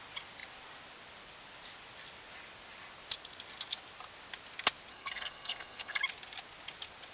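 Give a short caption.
Plastic roller-shutter slats being handled and wiped with a wet rag: scattered light clicks and knocks at an uneven pace.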